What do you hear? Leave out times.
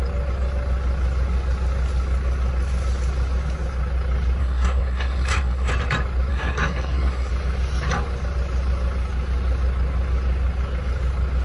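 Hitachi Zaxis 110 MF excavator's diesel engine running steadily while it digs a trench.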